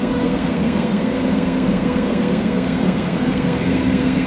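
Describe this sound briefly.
WAG9 electric locomotive hauling a goods train in slowly, its electrical equipment giving a steady multi-tone hum that grows louder as it comes alongside. Heavy rain hisses steadily throughout.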